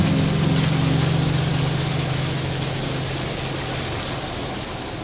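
Steady rushing noise of a firefighting hose stream at a burning fuel fire, under a low steady hum that fades out over the last second or two.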